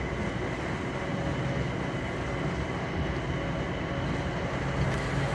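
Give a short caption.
Ride inside a MIA Mover automated people-mover car, a rubber-tyred train running along its guideway.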